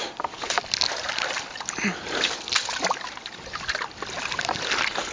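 Water splashing and sloshing at the waterside, with irregular small clicks and knocks.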